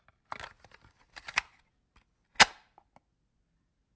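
A handful of sharp, irregular clicks and pops with near silence between them, the loudest about two and a half seconds in.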